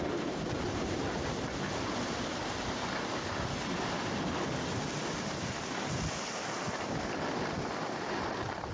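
Skis sliding over packed piste snow, a steady scraping hiss, mixed with wind rushing over the microphone.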